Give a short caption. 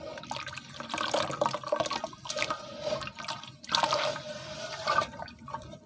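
Hands squeezing and rubbing a lump of soft, wet cement in a basin of water: irregular sloshing, splashing and dripping as the cement crumbles into the water.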